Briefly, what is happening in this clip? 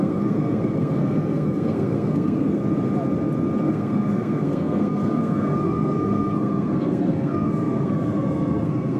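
Airliner cabin noise in flight: a steady, even rush of engines and airflow.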